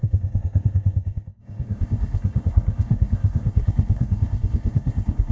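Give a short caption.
Royal Enfield Meteor 350's single-cylinder engine idling with an even, fast exhaust beat.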